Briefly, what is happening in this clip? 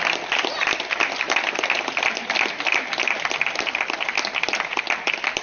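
Audience applauding: many hands clapping at an even level after a brass band piece.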